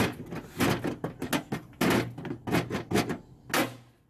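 An irregular run of about ten sharp knocks and clacks: the plastic snorkel body tapping against the sheet-metal fender of a Jeep Cherokee XJ as it is pressed into place.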